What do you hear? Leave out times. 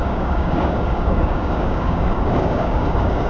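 Electric commuter train running at speed, heard from inside the car: a steady rumble and hiss of wheels on rail.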